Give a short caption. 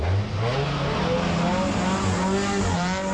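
Modified Maruti Gypsy off-roader accelerating hard from a standing start, its engine revving up with the pitch climbing.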